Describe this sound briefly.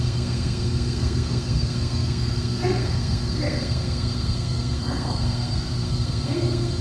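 A dog barking in short clusters of sharp barks.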